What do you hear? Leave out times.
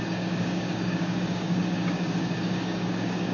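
Jet engines running at taxi idle, heard from inside the cockpit: a steady hum under an even hiss that does not change.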